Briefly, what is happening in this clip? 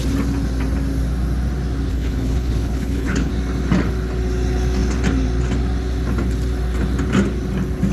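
Caterpillar 314 excavator's diesel engine running steadily as it works, with scattered sharp cracks and snaps of wood and brush as trees are pushed over.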